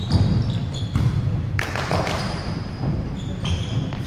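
Volleyball being hit and struck back and forth in a rally: about five sharp smacks of hands and arms on the ball, a second or so apart, each ringing out in the echo of a large sports hall.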